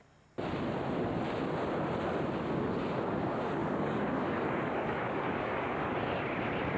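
Steady rushing wind on the microphone and water noise aboard a boat under way on open water, starting abruptly about half a second in.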